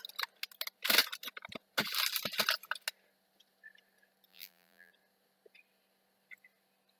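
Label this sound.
foil wrapper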